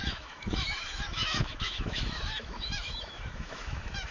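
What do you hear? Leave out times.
A flock of gulls calling over one another, many short cries overlapping throughout, over a steady low rumble.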